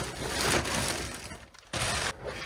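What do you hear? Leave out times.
Woven plastic sack and a clear plastic bag rustling and crinkling as they are pulled off a fabric rifle carrying case, with several sharp crackles and thumps.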